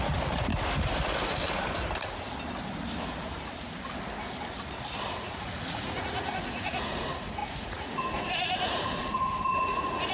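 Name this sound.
goat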